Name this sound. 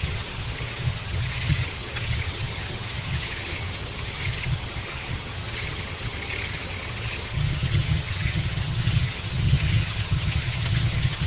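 wind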